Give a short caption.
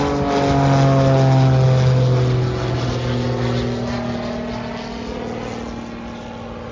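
Twin-engine propeller airplane flying low overhead. Its propeller drone.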